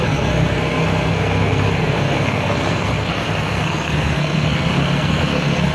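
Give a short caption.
Benelli TNT 899's inline three-cylinder engine idling steadily.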